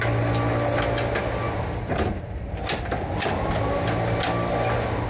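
A steady low mechanical hum, like a motor running, with scattered sharp clicks and taps over it.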